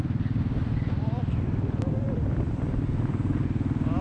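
Royal Enfield motorcycle's single-cylinder engine running steadily while riding along the road, its exhaust a fast, even beat of firing pulses.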